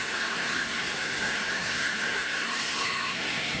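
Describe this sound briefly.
DKP6 double-blade circular sawmill sawing lengthwise through a log. The saw noise is loud and steady, with a high whine whose pitch shifts a few times as cuts change.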